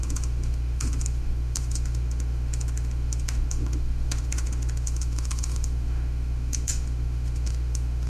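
Slow, irregular keystrokes on a computer keyboard, a few taps at a time with pauses, with one sharper tap about six and a half seconds in.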